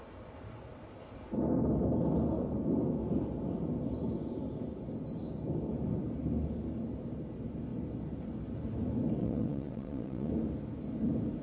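A deep rumble in the dance's recorded soundtrack. It breaks in suddenly about one and a half seconds in and goes on in slow swells.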